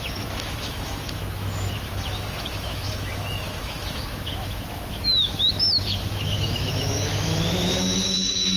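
Small birds chirping and whistling in short calls; about seven and a half seconds in, a tricopter's three electric motors and propellers spin up with a rising whine that grows louder toward the end, the throttle coming up for takeoff.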